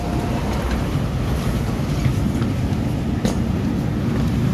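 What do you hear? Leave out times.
Steady low rumble inside an MTR Island Line Q-Train at the doorway.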